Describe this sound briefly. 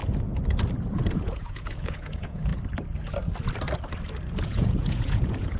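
Wind buffeting the microphone and small waves slapping against a moving kayak's hull on choppy water.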